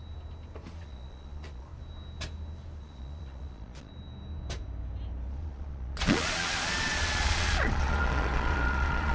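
Transit bus diesel engine starting about six seconds in: a loud burst of noise as it cranks and fires, the engine speed rising and then dropping back about a second and a half later, then settling into an idle with a steady high whine. Before the start there is a low steady hum with a few faint clicks and a thin steady high tone.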